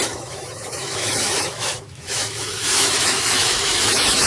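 Torrential rain pelting a moving car's windshield and roof, with the windshield wipers on their fastest setting rubbing across the glass over a steady road and engine rumble. The hiss eases briefly about two seconds in, then grows louder again.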